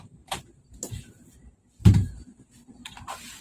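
Handling noises from a flat-screen LED TV being gripped and tilted: a few light plastic clicks and taps with brief scuffing, and one heavy thump about halfway through.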